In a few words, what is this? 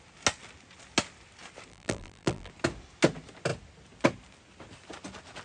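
chopping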